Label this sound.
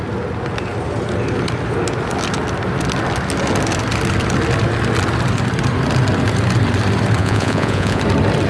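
rumble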